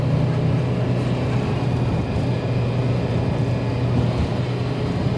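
Bus engine droning at a steady speed with road and tyre noise, heard inside the cabin while cruising; the engine hum holds one low pitch throughout.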